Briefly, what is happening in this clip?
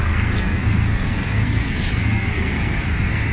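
City street ambience: a steady low rumble.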